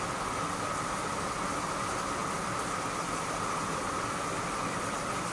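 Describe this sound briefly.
Steady rain falling on trees and potted plants, an even hiss that holds without let-up.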